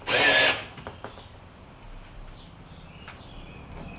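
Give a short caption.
Cordless drill-driver with a Torx bit running in several short bursts as it drives Torx screws home. The longest and loudest run comes late on.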